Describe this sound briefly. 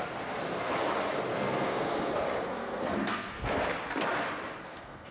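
Skateboard wheels rolling on concrete in a long, even rumble.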